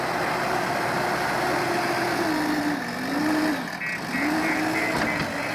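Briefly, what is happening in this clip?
JCB backhoe loader's diesel engine running loudly.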